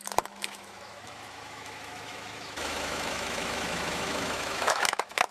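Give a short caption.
Hard plastic toys cracking and crunching under a car tyre.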